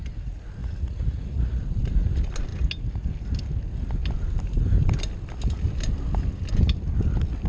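Mountain bike rolling fast over a bumpy dirt trail: a heavy low rumble of wind buffeting the microphone and tyres on dirt, with sharp clicks and rattles from the bike at irregular intervals, several in the second half.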